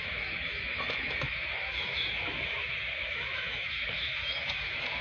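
Rural outdoor ambience: a steady high drone of insects over a low rumble, with a few faint bird chirps.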